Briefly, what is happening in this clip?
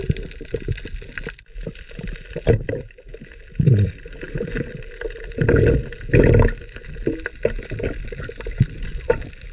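Water sound picked up underwater.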